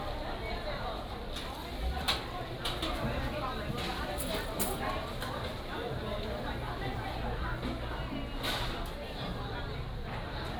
Jinhua Market, West Central Dist., Tainan City - walking in the market
walking in the market
18 February, ~11:00